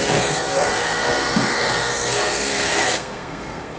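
Electric dog grooming clippers buzzing steadily while trimming a Yorkshire terrier's ear tips, switching off suddenly about three seconds in.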